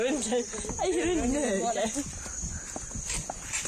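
Women's voices in the first half, then footsteps on a leaf-strewn dirt path, under a steady high insect buzz.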